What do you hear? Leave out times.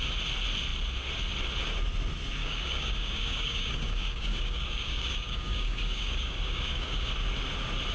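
50cc motorcycle engine accelerating.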